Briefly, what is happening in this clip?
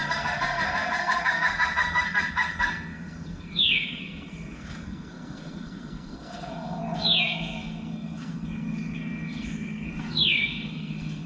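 Bird calls.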